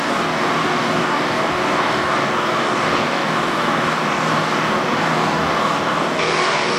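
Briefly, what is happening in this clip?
Diesel engine of an Atlas 1604 wheeled excavator running steadily, with a constant hum and hiss.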